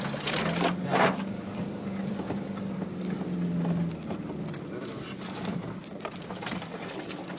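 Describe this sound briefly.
Off-road vehicle engine running at low revs, heard inside the cabin as a steady low hum. Short knocks and rattles come through as it crawls over a rough, overgrown forest track.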